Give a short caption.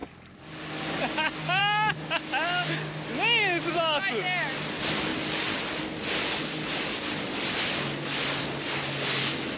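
Small boat's Evinrude outboard motor running slowly, with water slapping and wind on the microphone.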